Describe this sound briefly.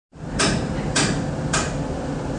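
Steady drone of ship's machinery with a constant hum, broken by sharp knocks like hammer blows.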